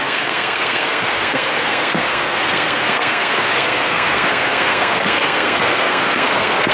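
Steady rushing hiss of falling water from the falls and river beside the trail, with a few scattered footsteps on the dirt and rock path.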